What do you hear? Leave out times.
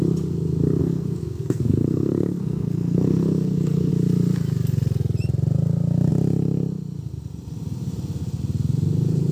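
Street-bike motorcycle engine running under way, its note swelling and easing with the throttle.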